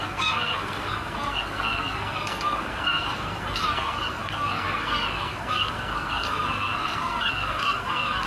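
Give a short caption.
A large flock of birds calling continuously, many short calls overlapping into a dense chatter.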